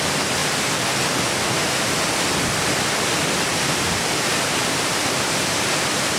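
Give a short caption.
Smoo Cave's underground waterfall pouring into its plunge pool inside the rock chamber: a steady, unbroken rush of heavy, fast-falling water.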